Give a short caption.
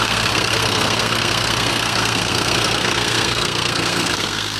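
Powertrac 434 DS diesel tractor engine running hard under load, pulling a loaded double-axle dumper trailer up out of loose sand.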